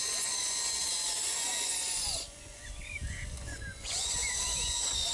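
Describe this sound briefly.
Radio-controlled scale-model Liebherr LR 632 crawler loader working.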